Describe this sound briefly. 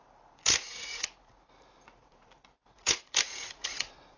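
Makita cordless impact wrench run in short bursts, undoing the six bolts that hold a tractor gearbox's front pinion bearing carrier.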